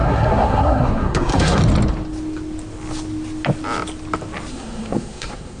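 A door opening and swinging shut with a heavy double thud about one and a half seconds in, then quiet room tone with scattered small clicks and a faint steady hum.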